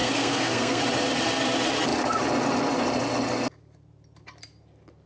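Drill press running with a hole saw cutting into a wooden board, a steady machine sound that stops abruptly about three and a half seconds in. Near silence follows, with a couple of faint clicks.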